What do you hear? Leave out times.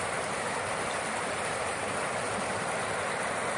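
Clear, fast-flowing river water rushing steadily over stones and shallow riffles.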